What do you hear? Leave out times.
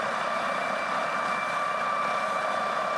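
MD 902 Explorer helicopter's twin turboshaft engines running on the ground, a loud steady turbine whine over the rush of the turning rotor.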